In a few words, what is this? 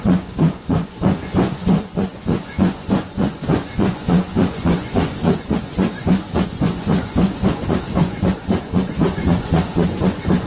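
steam locomotive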